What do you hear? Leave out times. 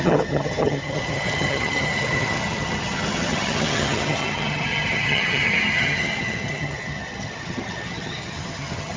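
Southern Class 377 Electrostar electric multiple unit running past at close range: steady wheel-on-rail rumble, with a motor whine that falls in pitch and a high whistling tone.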